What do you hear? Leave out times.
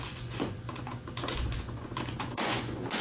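Small rod-and-connector frame chair clicking and creaking under a seated person's shifting weight.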